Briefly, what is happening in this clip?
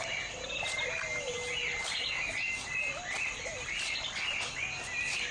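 Forest wildlife ambience.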